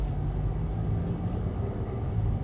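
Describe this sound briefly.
Kia Seltos driving, heard from inside the cabin: steady low engine and road rumble.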